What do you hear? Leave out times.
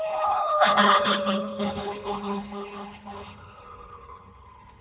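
Fire engine's air horns blasting in pulses over a wailing siren.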